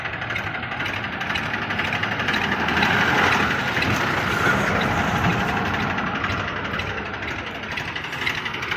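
Tractor diesel engines running under load while pulling a stuck, straw-laden trailer, getting louder for a few seconds near the middle.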